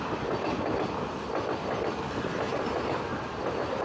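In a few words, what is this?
train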